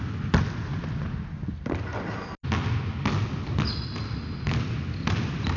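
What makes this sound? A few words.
basketball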